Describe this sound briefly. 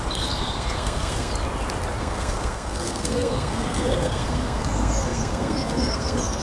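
Small birds chirping now and then over a faint outdoor background.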